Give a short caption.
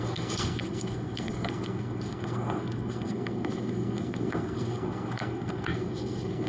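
Plastic refrigerator toe grille being handled and pressed into place, giving scattered sharp clicks and knocks of plastic.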